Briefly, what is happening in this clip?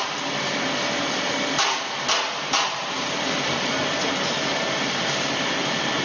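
Wheat-straw pellet production line running: loud, steady machinery noise with a few steady whining tones.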